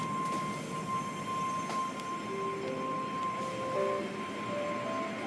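Automatic car wash tunnel machinery running: a steady rushing din of spray and brushes with a constant high hum. About halfway through, a string of short tones at changing pitches joins it.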